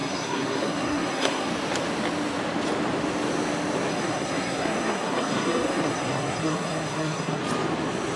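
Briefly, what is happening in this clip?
Concrete construction site.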